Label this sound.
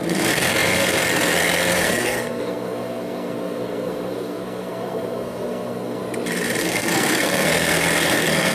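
sewing machine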